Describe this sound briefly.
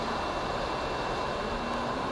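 Steady, loud workshop noise.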